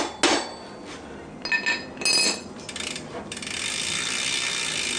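Two sharp taps on a BMX chainring, knocking it over to center it on the crank so the chain stops going tight at one spot, followed about two seconds in by metallic clinks with a ringing tone. From about three seconds in, a steady hiss of the chain running over the sprocket as the crank is turned to check the tension.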